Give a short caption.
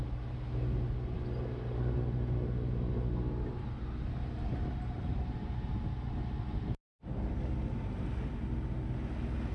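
Sailboat's engine running steadily under way, a constant low drone, with the wash of water and wind.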